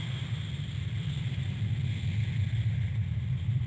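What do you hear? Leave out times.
Propeller airliner's engines running.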